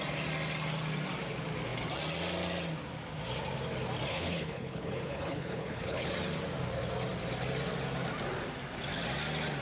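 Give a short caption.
Jeep Cherokee engine revving up and down as it drives through a mud pit, with mud and water splashing off the tyres.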